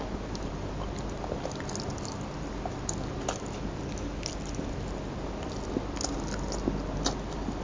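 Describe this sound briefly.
Close-miked mouth sounds of a person chewing a mouthful of rice and beef stew eaten by hand.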